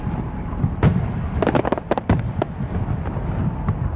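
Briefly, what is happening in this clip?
Fireworks going off.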